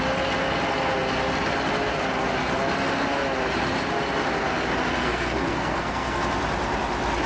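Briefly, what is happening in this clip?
TT-4 tracked logging tractor's six-cylinder diesel running as the tractor drives, with the clatter of its steel tracks.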